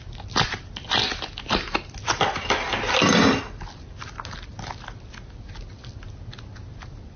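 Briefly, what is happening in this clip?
Slime being pulled out of a flower-shaped plastic container and handled: a run of short sticky clicks and crackles.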